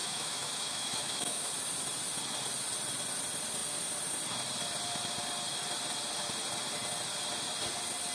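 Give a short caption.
Large vertical band saw running steadily and ripping along an old reclaimed wooden beam, an even, unbroken noise with a strong hiss high up.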